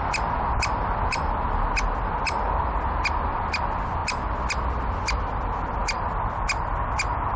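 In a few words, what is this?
woodpecker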